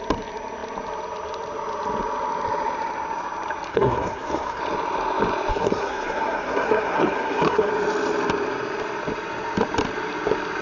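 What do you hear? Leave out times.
Muffled underwater water rush with scattered clicks and knocks, heard through a camera held by a freediving snorkeler.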